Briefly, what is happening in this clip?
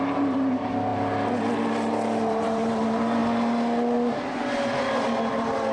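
Several race car engines accelerating hard as the cars pass in a race, their notes climbing through the gears with a drop at each upshift, several cars overlapping.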